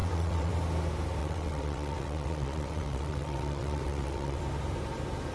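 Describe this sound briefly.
Cessna 182RG's engine and propeller drone heard inside the cockpit on final approach.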